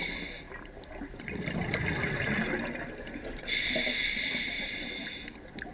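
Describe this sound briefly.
Scuba diver breathing through a regulator.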